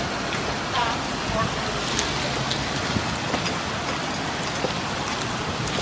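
Steady outdoor street noise, an even hiss with traffic rumble, with faint distant voices near the start and a few light clicks.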